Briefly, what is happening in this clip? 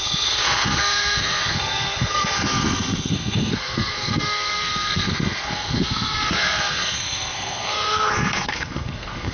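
Micro RC plane's tiny geared electric motor and propeller whining, the pitch sweeping up and down as the throttle changes and the plane passes back and forth.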